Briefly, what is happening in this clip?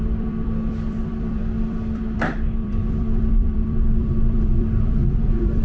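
Bombardier M5000 tram's steady electrical hum while standing at a stop.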